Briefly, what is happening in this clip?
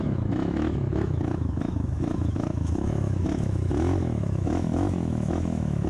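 Dirt bike engine running under load on a trail, its pitch repeatedly rising and falling as the throttle is opened and closed.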